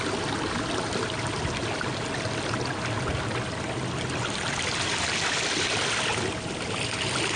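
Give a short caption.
Water trickling and splashing along the hull of a paddled kayak.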